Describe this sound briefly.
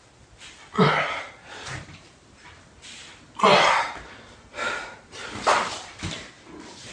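A man's forceful grunting exhalations, straining through a set of pull-ups.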